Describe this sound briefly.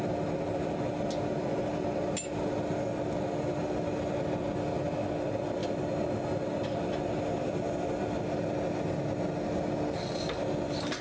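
Hydraulic forging press running steadily, its pump motor humming on one steady pitch while it squeezes a hot steel billet.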